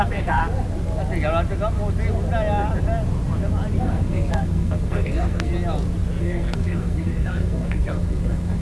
奎璧山地質公園, Penghu County - Tourists
At the beach, Tourists
Zoom H2n MS+XY